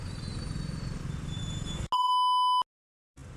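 Steady engine and road noise of a Honda Click 125i scooter riding in traffic, cut about one and a half seconds in by a loud edited-in censor bleep, a single 1 kHz tone lasting under a second, followed by half a second of dead silence before the riding noise returns.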